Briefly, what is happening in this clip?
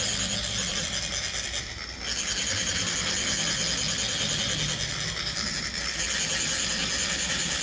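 Several chak-pur, ridged metal funnels of coloured sand, scraped with metal rods to trickle sand onto a Tibetan sand mandala.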